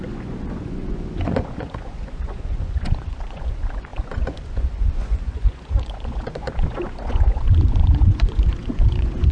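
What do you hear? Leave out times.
Electric bow-mounted trolling motor humming steadily.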